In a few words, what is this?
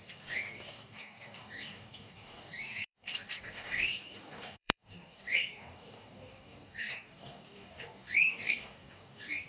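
lovebird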